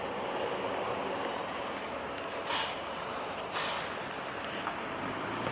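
Steady rushing background noise, with two short hissing swells around the middle and a sharp click near the end.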